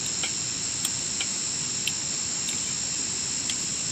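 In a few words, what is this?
crickets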